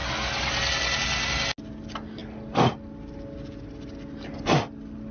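Cordless drill running under load, drilling a dimple through a set-screw hole into the bronze shell of a cutless bearing, its motor whine rising slightly; the drilling cuts off abruptly a little under one and a half seconds in. Two short sharp noises about two seconds apart follow over a steady low hum.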